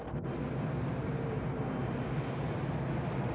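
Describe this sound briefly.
School buses driving slowly past, a steady low engine rumble that drops out briefly a few times.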